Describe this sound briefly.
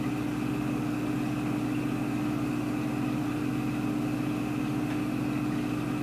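A steady, even mechanical hum at a constant pitch.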